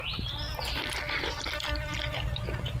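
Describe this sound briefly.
Close-up chewing and crunching of food, repeated short crackly bites over a low steady hum.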